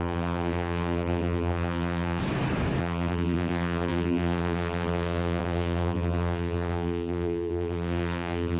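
Two-stroke twin engine of a 2016 Polaris RMK 800 snowmobile with an aftermarket Bikeman exhaust can, running hard under steady throttle while riding. A little before the end its pitch holds, drops as the throttle is eased, and climbs again.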